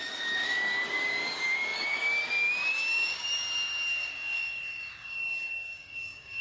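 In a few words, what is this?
ducted fan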